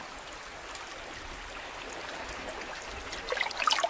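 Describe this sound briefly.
Calm sea gently washing over a rocky, pebbly shore: a faint, steady water wash, with a low rumble that comes and goes.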